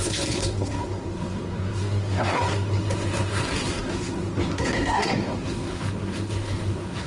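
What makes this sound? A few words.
water tap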